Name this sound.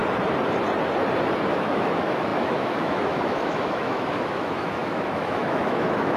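ocean waves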